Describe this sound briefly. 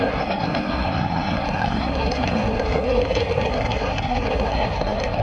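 Homemade go-kart's small engine running steadily as the kart is driven, heard close up from the frame.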